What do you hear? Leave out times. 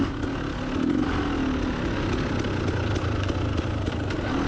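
Off-road enduro dirt bike engine revving hard and dropping back again and again as the throttle is worked on a trail, with occasional knocks.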